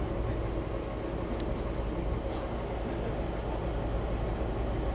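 Diesel engine of a track maintenance motor car running steadily at idle, a low, even rumble.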